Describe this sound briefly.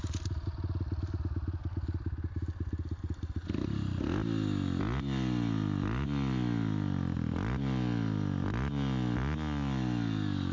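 2009 Honda CRF150F's single-cylinder four-stroke engine idling steadily.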